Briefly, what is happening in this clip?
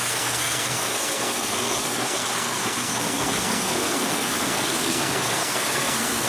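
Prewar Lionel O-gauge tinplate trains running on three-rail track: a steady metallic rolling clatter of wheels and motors.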